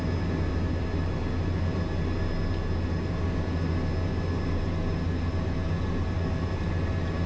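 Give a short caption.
Cessna 208B Caravan's PT6A turboprop engine and propeller running, with a deep steady drone under a turbine whine.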